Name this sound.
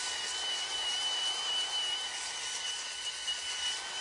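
hoof rasp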